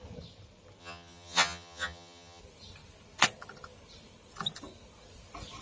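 Several sharp clicks and taps at irregular intervals, the loudest about a second in, over a faint steady background.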